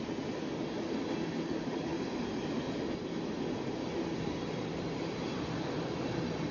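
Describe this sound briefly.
A freight train of tank cars rolling past at close range: a steady rumble of steel wheels on rail, with clusters of rhythmic clacks as the trucks cross rail joints.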